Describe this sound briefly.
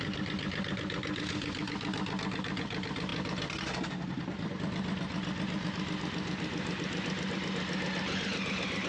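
Motorcycle engines idling close by, a steady pulsing run.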